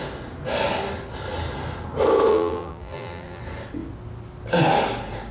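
A man breathing hard from exertion in the middle of a bodyweight exercise set: several short heavy breaths a second or two apart, the loudest about two seconds in and another near the end.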